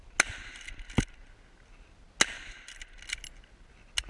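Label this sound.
rifle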